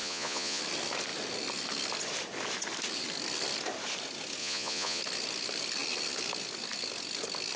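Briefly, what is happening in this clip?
Mountain bike rolling fast down a dirt singletrack: steady tyre noise on the dirt, with many small clicks and knocks from the bike over roots and bumps.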